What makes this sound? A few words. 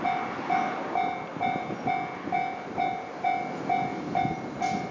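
crossing bell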